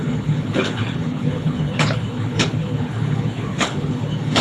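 A steady low mechanical hum with five sharp clicks or knocks spread irregularly through it, about half a second to a second apart.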